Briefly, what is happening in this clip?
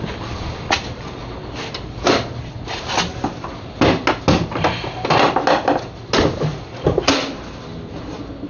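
Hard plastic clicks and knocks of a Festool dust extractor's latches and top housing being unclipped and lifted off its dust container, a run of irregular sharp clacks.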